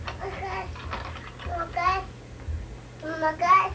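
A toddler's voice babbling and calling out in short high-pitched bursts, the loudest near the end, over a steady low hum on the tape.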